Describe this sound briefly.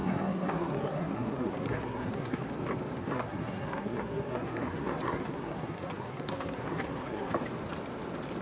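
Steady road and engine noise inside the cab of a Toyota Tacoma driving on a snow-covered highway, with scattered small ticks and rattles.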